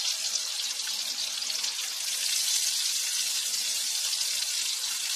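Steady, even hiss with no breaks, high in pitch.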